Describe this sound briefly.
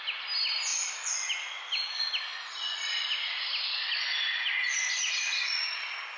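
Several songbirds singing and calling at once, short repeated chirps and trills overlapping one another, over a steady background hiss.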